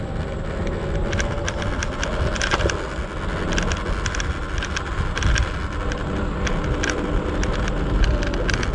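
Segway Ninebot ES4 electric scooter rolling over pavement on solid tyres: a steady low rumble with rapid, irregular rattling clicks as the hard tyres pass road vibration into the scooter.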